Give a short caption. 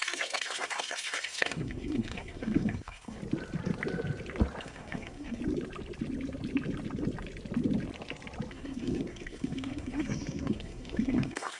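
Water trickling and pouring steadily into a small pond.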